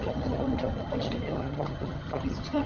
kottbusser damm: selbstbedienungsbäckerei - back factory: outside area
Berlin, Germany, 19 March 2009